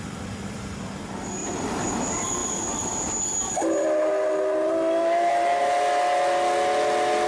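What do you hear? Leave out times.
C61 20 steam locomotive standing with a steady hiss and rumble.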